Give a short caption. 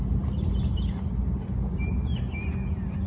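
Small birds chirping in short, scattered calls over a steady low hum and rumble, with faint scattered clicks.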